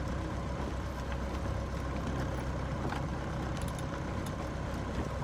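An engine running steadily, a low even drone with faint steady hum tones and no change in speed.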